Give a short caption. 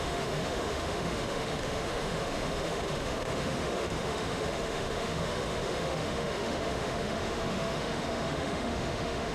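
Electric ducted fans of an RC F-14 Tomcat model in flight: a steady whine over a rushing noise.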